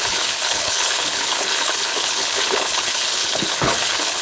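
Cross rib beef roast searing in butter and oil in a cast iron pot: a steady sizzle of hot fat with a few small crackles.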